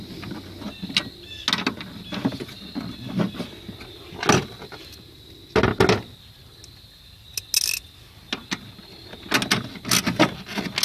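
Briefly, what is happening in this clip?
Small hand tools clicking and knocking as terminal nuts are tightened onto a new fuse block in a truck's engine bay.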